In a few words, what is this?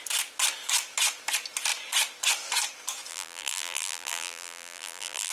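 vegetable peeler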